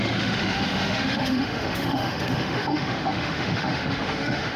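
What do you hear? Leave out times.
Passenger train running steadily along the line, the continuous rumble and rattle of its wheels on the rails heard from aboard the moving train.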